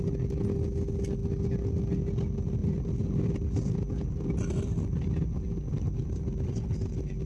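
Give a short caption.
Airliner cabin noise during the landing roll: a steady loud rumble of engines and wheels on the runway, with a constant hum running underneath, spoilers raised on the wing.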